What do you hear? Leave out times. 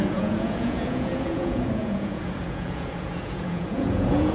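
A Lamborghini's engine revving and accelerating away.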